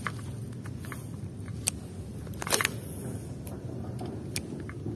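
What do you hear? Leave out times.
Footsteps on a sandy, muddy riverbank and handling noise, over a steady low rumble.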